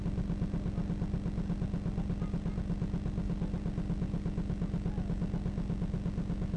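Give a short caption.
Steady low mechanical hum with a rapid, even pulsing, unchanging throughout.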